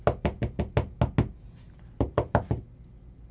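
A thick plastic magnetic card holder (a 180-point one-touch) rapped on a tabletop to settle the card straight inside it: a quick run of about eight sharp knocks, a short pause, then four more.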